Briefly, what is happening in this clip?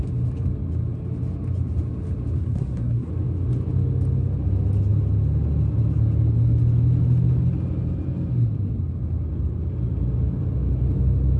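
Rear-mounted Scania DC13 inline-six diesel of a Scania K400 coach pulling under way, heard from inside the coach as a deep, steady drone.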